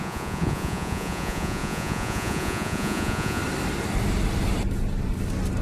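Nissan Diesel CWA 260 tanker truck's diesel engine running while driving, with road noise. About three and a half seconds in, the low engine hum grows stronger and the higher hiss drops away.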